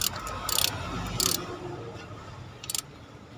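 Socket ratchet clicking in five short bursts as it is worked back and forth, tightening the bolts of a new water pump.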